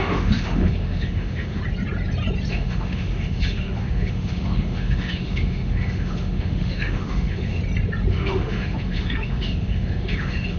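Harbour water lapping and splashing in small irregular slaps over a steady low rumble.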